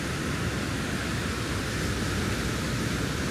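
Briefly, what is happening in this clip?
Steady rushing noise of wind and sea surf, with a heavy low rumble and no breaks.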